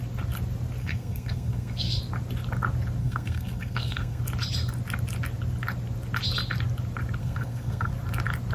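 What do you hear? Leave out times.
A cat chewing and eating soft carrot dressed with bonito flakes from a ceramic bowl: faint, irregular small clicks and wet mouth smacks.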